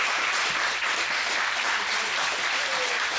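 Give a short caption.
Audience applauding: many hands clapping in a dense, steady patter, starting at once as the talk ends.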